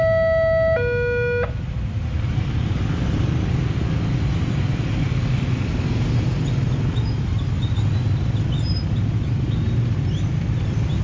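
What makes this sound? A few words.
crossing alarm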